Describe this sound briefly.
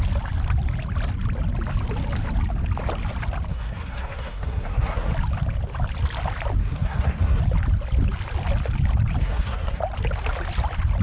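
Water swishing and splashing along a kayak's hull as it is paddled, over an uneven low rumble.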